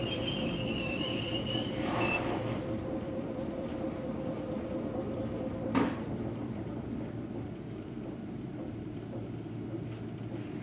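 Inside a standing Toyohashi Railway 3500-series tram: the car's equipment hums steadily, with a high whine that dies away about two seconds in. A single sharp knock comes about five and a half seconds in.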